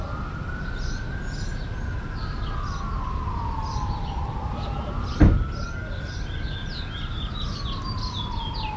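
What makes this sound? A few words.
siren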